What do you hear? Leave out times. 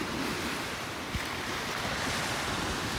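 Small Gulf of Mexico surf washing onto a sandy shore, a steady rushing hiss that swells gradually louder, with wind rumbling on the microphone.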